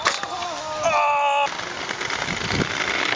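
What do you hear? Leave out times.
Inline skate wheels rolling over brick paving, with sharp clacks of skates striking a metal handrail.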